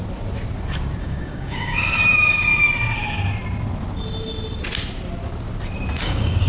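Wooden pieces of a heart-shaped interlocking burr puzzle handled and slid into place, with two sharp wooden clicks a little past the middle, the second louder. Earlier, a faint drawn-out pitched sound, falling slightly, lasts about a second.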